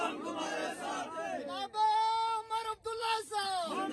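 Call-and-response political slogan chanting: a crowd of men shouts back in unison, then one man gives a long, drawn-out shouted call, and the crowd starts answering again at the very end.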